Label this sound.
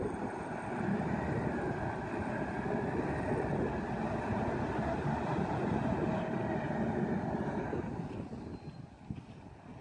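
outboard motor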